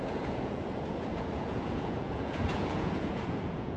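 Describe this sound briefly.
New York City subway train running through the station.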